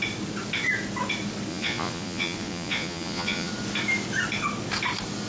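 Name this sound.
clock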